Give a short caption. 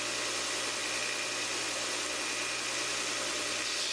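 Belt grinder running while a meat cleaver's wooden handle, walnut, is sanded down against the moving belt. A steady motor hum sits under the rasp of the belt on the wood, which swells and eases as the handle is pressed on and drawn off.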